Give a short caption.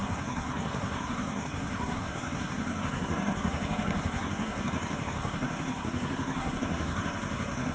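Kohler single-cylinder engine on a Woodland Mills HM130Max sawmill idling steadily while it warms up after a cold start.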